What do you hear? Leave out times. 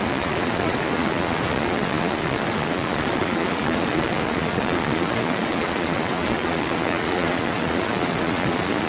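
Waterfall.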